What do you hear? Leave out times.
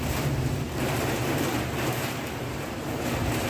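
Heavy rain pouring down: a dense, steady hiss that swells and eases in strength.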